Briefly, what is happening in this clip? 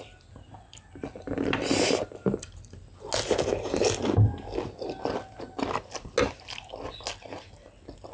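Close-miked chewing with crisp crunches, as a puffed, fried pani puri shell is bitten and eaten, in irregular bursts and clicks.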